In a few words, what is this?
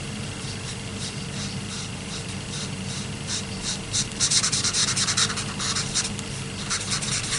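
marker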